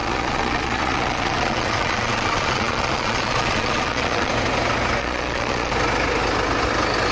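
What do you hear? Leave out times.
Mercedes Sprinter 513's diesel engine running steadily.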